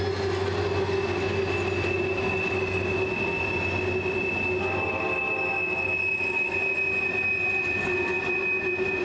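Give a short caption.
Diesel freight locomotive horn sounding several blasts.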